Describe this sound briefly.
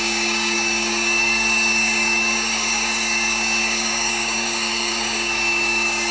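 Spindle motor of a pantograph engraving machine running at a steady speed with a constant whine.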